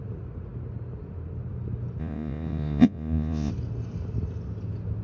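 A steady low hum with one sharp click a little past the middle.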